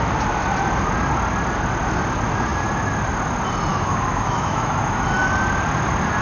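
Siren wailing, faint against steady outdoor background noise, its pitch slowly rising and falling over and over.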